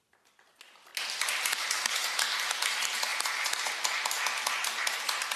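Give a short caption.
Group applause: a few scattered claps.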